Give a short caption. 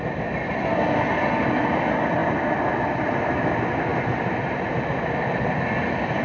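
Passenger coaches of an express train rolling past at speed.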